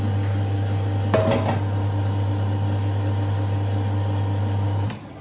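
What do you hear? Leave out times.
Commercial electric meat grinder running steadily with a low hum, grinding beef trimmings into mince.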